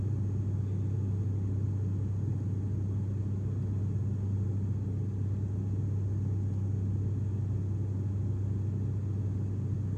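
Steady drone of an ATR 42-500's Pratt & Whitney PW127 turboprop and six-bladed propeller, heard from inside the passenger cabin in flight after takeoff. It is a loud, even hum with a strong low tone that does not change.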